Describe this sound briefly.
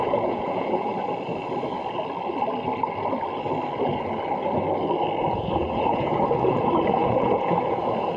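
Scuba divers' regulator exhaust bubbles heard underwater: a continuous muffled gurgling and bubbling with uneven crackle.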